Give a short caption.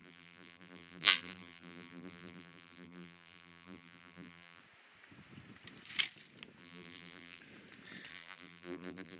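Compound bow dry-fired with no arrow nocked.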